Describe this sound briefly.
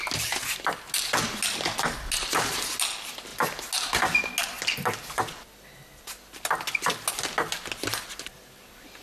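Table tennis rallies: the celluloid ball clicking sharply off paddles and table in quick irregular exchanges, with a few short high squeaks of shoes on the court floor. Two brief pauses fall between points.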